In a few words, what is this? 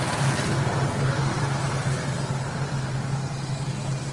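engine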